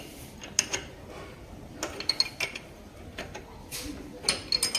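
Metal spanner and spark-plug socket clinking and clicking in short irregular clusters as a motorcycle spark plug is worked loose anticlockwise.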